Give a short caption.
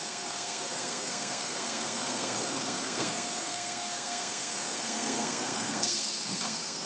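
Industrial laundry machinery of a Milnor continuous batch washer line running with a steady mechanical din.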